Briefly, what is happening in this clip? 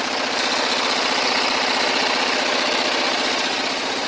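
A Hayter 19/40 ride-on garden tractor's 19 hp Briggs & Stratton Intek V-twin engine running steadily.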